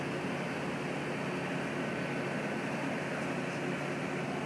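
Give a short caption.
Small single-engine propeller plane's engine and propeller droning steadily in cruise, heard from inside the cabin.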